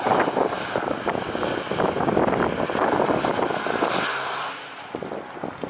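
Nissan Z34 (370Z) 3.7-litre V6 engine and exhaust running hard as the car passes close by under power, fading as it pulls away near the end.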